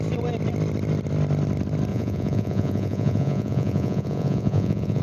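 Two-stroke engine of a Shindaiwa 240 brush cutter running at a steady speed.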